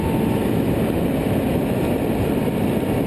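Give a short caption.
Can-Am Renegade 800R ATV's V-twin engine running steadily at speed on a gravel road, under a constant rush of wind and tyre noise.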